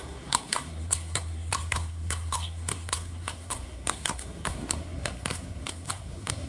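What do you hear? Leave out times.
A horse's hooves clip-clopping on asphalt at a walk, a steady run of hoof strikes.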